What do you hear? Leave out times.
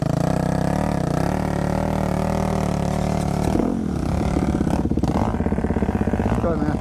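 Dirt bike engine heard up close from the rider's helmet camera, running loudly and revving up and down repeatedly while riding a rough dirt trail.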